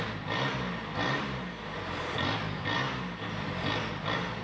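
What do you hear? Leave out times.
Isuzu TFR 2500 pickup's 2.5-litre four-cylinder diesel engine running through an exhaust cut to exit ahead of the rear axle.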